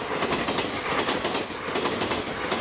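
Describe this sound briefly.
A twin ALCO diesel–hauled express train (WDM3A and WDG3A locomotives) passing at high speed. The locomotives' multi-tone air horn sounds two blasts, the first longer.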